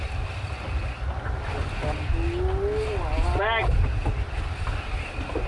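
Steady low rumble of wind and open water around a small fishing boat at sea, with one drawn-out voice call in the middle that rises into a short higher cry.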